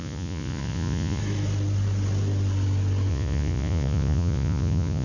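An engine running steadily, a low hum that grows louder about half a second in and stays up.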